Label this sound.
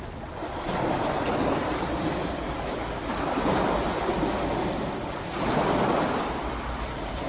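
waves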